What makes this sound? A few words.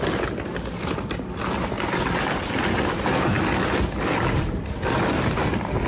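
feed sacks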